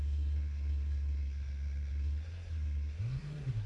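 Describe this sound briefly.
Citroën C3 WRC rally car's 1.6-litre turbocharged four-cylinder engine heard from inside the cabin.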